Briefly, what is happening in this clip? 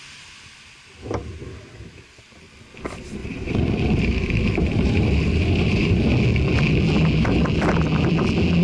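A car passes close by.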